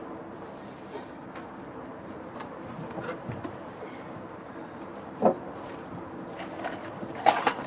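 Cedar boards being handled and laid across each other to frame an arbor side, with one sharp wooden knock about five seconds in and a cluster of clattering near the end.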